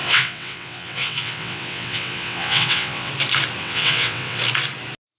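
Kitchen knife slicing ridge gourd on a cutting board: irregular sharp knocks of the blade meeting the board, over a low steady hum. The sound cuts off abruptly about five seconds in.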